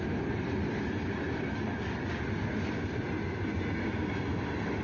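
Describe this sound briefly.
Wheels of a long, heavily loaded freight train's open-top gondola wagons rolling past at speed: a steady rumble and clatter on the rails, continuous throughout.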